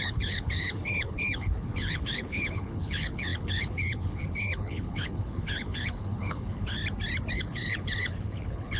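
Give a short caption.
Young budgerigar chicks chirping.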